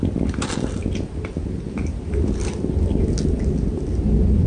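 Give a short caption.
A cat crunching dry kibble, with irregular sharp clicks over a low rumble.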